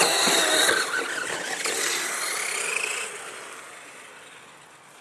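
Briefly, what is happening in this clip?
Electric motor and drivetrain of a 1:10 HIMOTO EMXT RC monster truck whining in three runs, the pitch sweeping up each time the truck speeds away.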